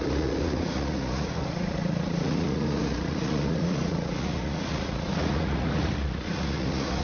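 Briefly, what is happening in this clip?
Go-kart's two Tillotson single-cylinder four-stroke engines with headers and mufflers, running hard under load through torque converters as the kart picks up speed.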